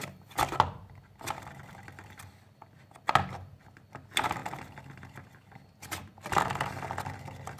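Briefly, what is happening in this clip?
Clicks, knocks and scraping of light wooden craft parts being handled: a popsicle-stick model cart turned in the hands, its bamboo skewer axle rubbing and sliding against the wood. In the quieter last part, a couple of sharp clicks as scissors work at the skewer.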